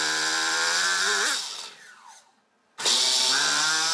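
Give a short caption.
RB Concept X15 .15 nitro glow engine in a Serpent Impact 835 1/10 RC car running at a high pitch.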